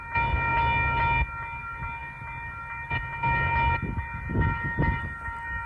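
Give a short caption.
A distant train sound: a steady chord of several high pitches that does not change. Over it come a few louder swells of rumbling noise.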